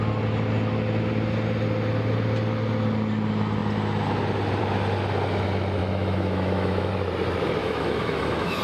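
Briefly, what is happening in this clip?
Peterbilt semi truck's diesel engine running hard under full load as it pulls the weight-transfer sled, a steady deep drone.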